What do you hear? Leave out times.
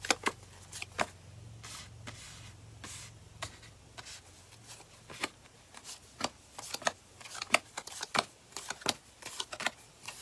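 Yu-Gi-Oh trading cards being handled and laid down one by one on a surface.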